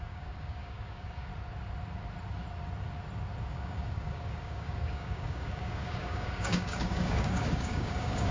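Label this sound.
train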